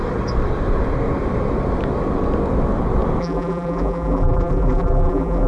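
Distant jet rumble of an Airbus A380's four Rolls-Royce Trent 900 engines at takeoff power during the takeoff roll, a steady rushing noise. It swells into a louder, gusty low rumble about four and a half seconds in.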